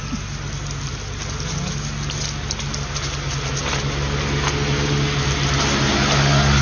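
An engine's low, steady drone that grows gradually louder, with a few light rustling clicks of dry leaves.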